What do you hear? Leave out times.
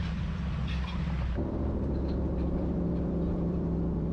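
An off-road truck's engine runs steadily at low revs while driving and towing a loaded trailer. The sound changes abruptly a few times.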